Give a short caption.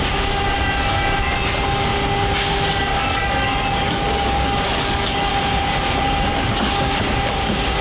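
Car assembly-line factory noise: a steady mechanical rumble and hum with a sustained tone, broken by scattered clicks and clanks of tools and parts as workers fasten components under a car hanging from the overhead conveyor.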